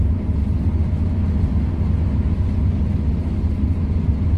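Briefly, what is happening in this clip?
Scania N230UD OmniCity bus's Scania DC9 five-cylinder diesel idling steadily while the bus stands still, heard from inside the passenger saloon.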